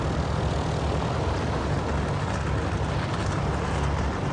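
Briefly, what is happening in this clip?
Small propeller airplanes taxiing by, engines running steadily.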